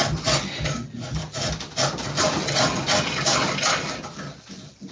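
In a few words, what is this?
hand shave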